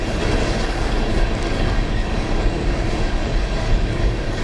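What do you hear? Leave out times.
Freight train of open-top coal cars rolling steadily past close by: the continuous running noise of steel wheels on rail, at an even, loud level throughout.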